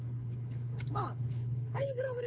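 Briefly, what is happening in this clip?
Plastic bag and plastic-wrapped meat trays crinkling and clicking as packages are handled in a refrigerated supermarket meat case, over a steady low hum and faint background voices.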